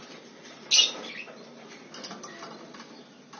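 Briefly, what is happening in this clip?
Rainbow lorikeet giving short, harsh screeches and chirps at irregular intervals.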